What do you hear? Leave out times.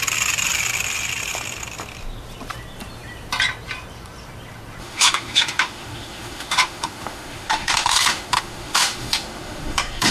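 Angle grinder running at full speed and cutting two notches into the inner ring of a wheel beauty ring, the noise turning harsher during each cut.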